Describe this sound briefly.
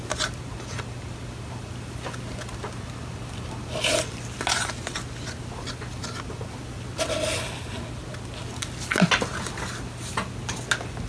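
Scattered small taps, clicks and crinkles of gloved hands handling plastic paint cups and a stir stick, over a low steady hum.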